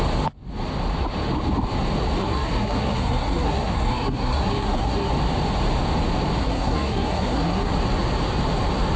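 Steady rushing noise of a tall waterfall in forceful flow, its water crashing into the plunge pool and rushing over rocks below. The sound drops out for a moment about half a second in.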